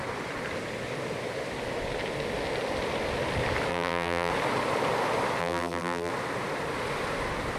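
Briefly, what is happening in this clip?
Storm surf breaking and washing up a pebble beach.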